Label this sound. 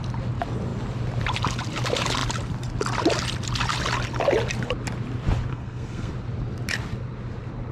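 water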